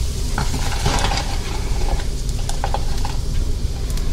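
Rendered bacon fat sizzling in an electric skillet with scattered small pops as cornstarch is sprinkled in to start a roux, the hiss swelling briefly about a second in.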